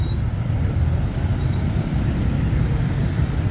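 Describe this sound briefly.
City street traffic, mostly motorbikes and cars, making a steady low rumble.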